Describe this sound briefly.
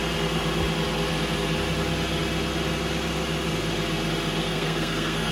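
An iRobot Roomba i7 robot vacuum's motors run with a steady whirr and hum as it drives across a tile floor back to its charging base.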